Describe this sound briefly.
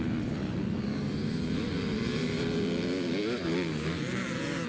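Several dirt bike engines revving and shifting on the track, their pitches rising and falling and overlapping.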